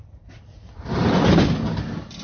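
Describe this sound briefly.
Rubbing and knocking handling noise in three short swells.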